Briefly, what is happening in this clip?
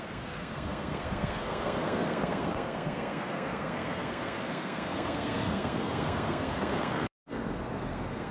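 Atlantic surf breaking and washing up a sandy beach, a steady rushing swell, with wind buffeting the microphone.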